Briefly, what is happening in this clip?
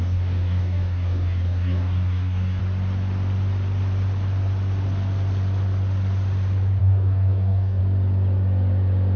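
Boat's outboard motor running steadily underway, a constant low drone.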